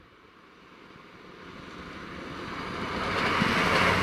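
Passenger train approaching and passing close at speed. Its rushing noise grows steadily louder over a low steady hum and is loudest near the end.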